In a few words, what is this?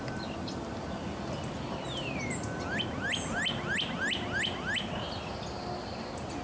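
bird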